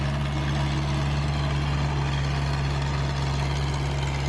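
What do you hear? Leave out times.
John Deere 125 skid steer's four-cylinder gas engine running steadily, its pitch dipping briefly now and then.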